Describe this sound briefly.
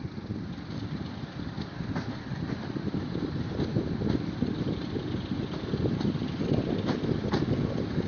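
Passenger train running on the rails: a steady wheel-and-track rumble with scattered sharp clicks from the rail joints.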